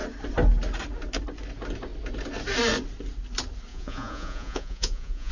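A heavy thump under half a second in, then scattered sharp clicks and knocks with a brief rustling swell in the middle.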